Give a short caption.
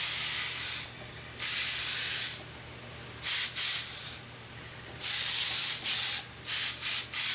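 Hose-fed industrial steam iron shooting steam in hissing bursts onto a mink fur coat to raise the pile.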